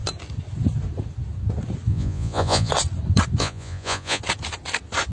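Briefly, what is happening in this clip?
Gloved hands rubbing and scraping at a rough stone block, clearing grit from a carved hollow. There are many small irregular scratches and clicks.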